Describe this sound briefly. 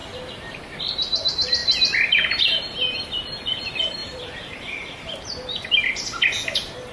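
Several songbirds singing and calling together: overlapping chirps and whistles with a few rapid trills.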